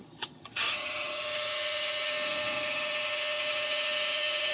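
A click, then a BaByliss FX One trimmer's N1 brushless motor spins up within a fraction of a second and runs with a steady buzz at about 7,200 rpm.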